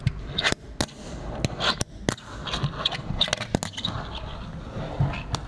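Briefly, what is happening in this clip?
Fingerboard being skated on a ramp: small wheels roll, and the deck and trucks land and hit the surface in repeated sharp, irregular clacks and pops.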